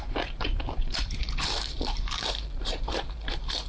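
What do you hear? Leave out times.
Crunching and chewing of crisp deep-fried enoki mushrooms.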